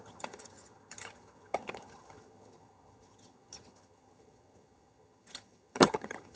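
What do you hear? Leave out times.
Plastic hand rake combing through olive branches to strip the olives.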